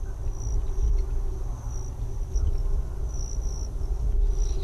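Insects calling in short, high-pitched trills that come and go, over a steady low rumble.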